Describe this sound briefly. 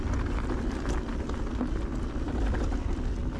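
Mountain bike riding a rocky single-track trail: tyres rolling over loose stone, with frequent sharp knocks and rattles from the bike, under a heavy rumble of wind on the microphone.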